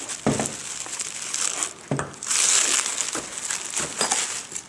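Packaging crinkling and rustling as it is handled, with two dull knocks about half a second and two seconds in.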